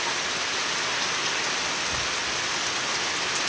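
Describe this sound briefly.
Steady rain falling on a small pond's water and the wet stones around it, an even hiss of many drops.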